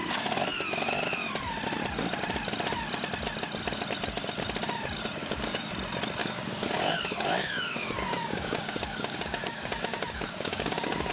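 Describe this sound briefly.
Trials motorcycle engine running and blipped in short, sharp revs as the bike is hopped and balanced over rocks and a log.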